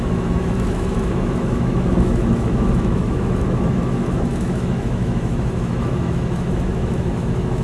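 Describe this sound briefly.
Steady car-cabin noise while driving on a wet road in rain: an even engine drone with a hiss of tyres and rain underneath, heard from inside the car.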